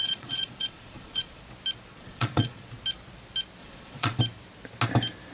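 iCharger 406 Duo battery charger beeping as its scroll knob is turned and buttons pressed to step through the menu: about a dozen short, high beeps at an irregular pace, with a few louder clicks from the knob and buttons.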